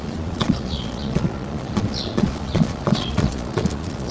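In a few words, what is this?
footsteps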